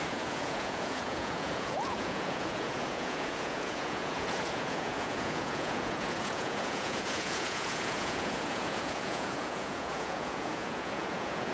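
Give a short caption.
Small sea waves washing and splashing in shallow water at the shoreline: a steady rush that swells louder a few times.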